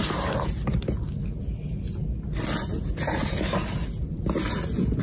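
Hands kneading wet, sticky no-cook playdough in a bowl: soft, irregular squelching and squishing. The dough is still gooey, not yet at playdough consistency.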